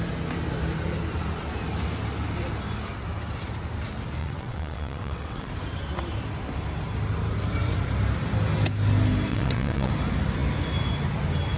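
Street traffic noise, a steady rumble of road vehicles, with two sharp clicks near the end.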